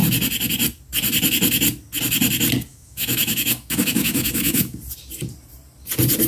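A 180-grit nail file rasping over a hardened acrylic nail in short strokes, about one a second, with brief pauses between them.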